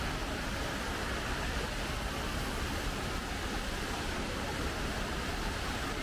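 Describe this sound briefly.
City street noise in the rain.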